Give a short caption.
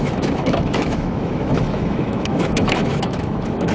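Windstorm and road noise heard from inside a moving car: a steady, loud rush of wind buffeting the car.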